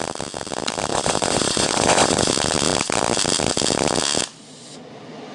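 MIG welding arc from a Longevity MIGWELD 200S inverter welder laying a bead: a dense, steady crackle, louder from about one and a half seconds in, that cuts off suddenly about four seconds in when the arc stops.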